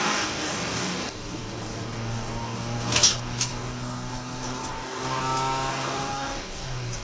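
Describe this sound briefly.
Suzuki Swift race car's engine heard from inside the cabin.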